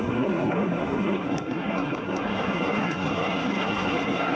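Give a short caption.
Wind buffeting a helmet-mounted action camera's microphone, mixed with tyre rumble from a mountain bike riding fast down a dirt singletrack.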